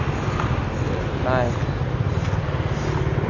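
Motorbike engine running steadily at low speed, a low fluttering hum, as the rider turns off the street onto fresh asphalt.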